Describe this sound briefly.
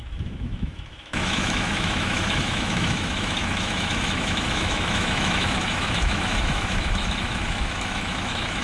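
Semi tanker truck's diesel engine running hard with its drive wheels spinning on snow, as the stuck truck is pulled.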